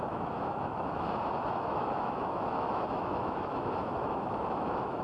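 Airbus A380 jet engines running at taxi power, a steady rushing noise, with wind buffeting the microphone.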